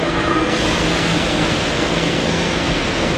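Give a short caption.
Subway train of R68A cars standing at an underground platform with its doors closed, its equipment giving a steady hum with a few held tones.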